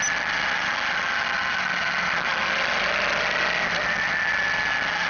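Suzuki V-Strom motorcycle under way on the road, its engine running steadily beneath a constant rush of wind on the bike-mounted camera. A thin high whine runs through it, drifting slightly in pitch.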